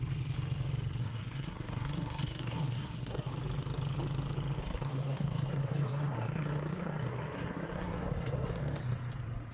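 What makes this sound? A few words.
engine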